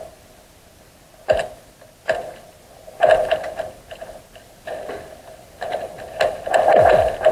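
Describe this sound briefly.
Newly forming first ice cracking, heard from under the water.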